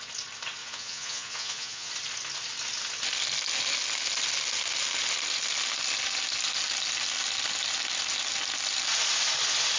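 Chopped frozen mashed potato frying in hot oil in a frying pan: a steady sizzling hiss that builds, then jumps louder about three and a half seconds in.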